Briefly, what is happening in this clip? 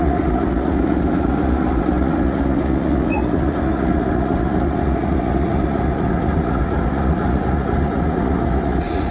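ČD class 749 'Bardotka' diesel locomotive's six-cylinder ČKD engine idling close by, a steady low throb with a steady hum.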